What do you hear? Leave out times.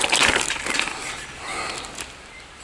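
Close handling noise of rocks and a plastic bag.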